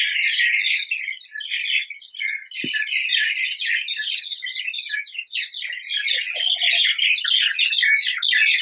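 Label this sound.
birds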